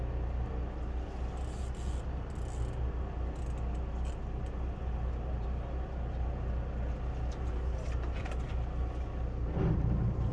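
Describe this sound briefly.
Boat engine idling steadily while a hooked bull shark thrashes beside the boat.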